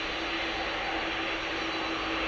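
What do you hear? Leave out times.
Boeing 747-400's four jet engines running at high power during the takeoff roll.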